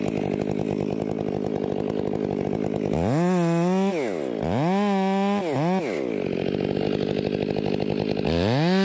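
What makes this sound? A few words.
chainsaw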